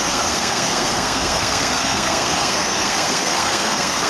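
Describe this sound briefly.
Steady rushing background noise, even throughout, with no distinct calls or knocks.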